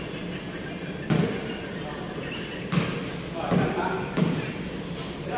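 A basketball bouncing on a hard court: about four separate, uneven thuds during play, with players' voices calling out in the background.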